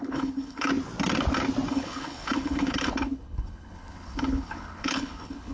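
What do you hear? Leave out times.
Electric wheelchair drive motors (two 2 HP motors) whining in on-and-off stretches as the converted robot drives and turns, with irregular sharp clicks and knocks throughout.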